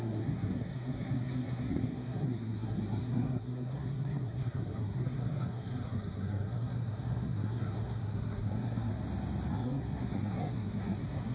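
A car engine idling with a steady, low rumble.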